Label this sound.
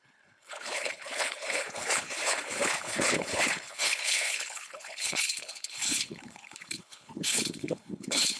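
water splashing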